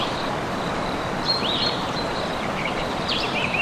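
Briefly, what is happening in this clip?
Several songbirds singing and chirping, with repeated short trills, over the steady rush of a river.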